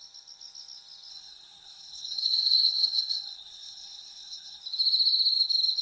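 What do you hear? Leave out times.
Crickets chirping.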